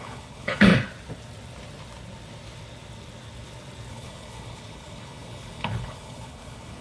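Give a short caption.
Spaghetti boiling in a saucepan of water on a gas burner, a steady bubbling hiss, stirred with a wooden spoon.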